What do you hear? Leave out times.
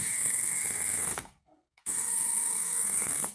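Modified micro servo's small electric motor and plastic gears whirring as it turns a threaded rod that steers the front wheels.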